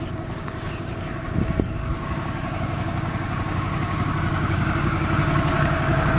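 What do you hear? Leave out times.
Toro Workman utility vehicle's engine running steadily, with a few short knocks along the way.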